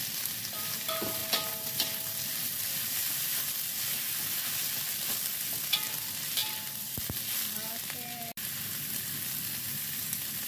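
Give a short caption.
Papaya shoots and leaves stir-frying in hot oil in a metal wok: a steady sizzle, with the metal spatula scraping and clicking against the pan now and then.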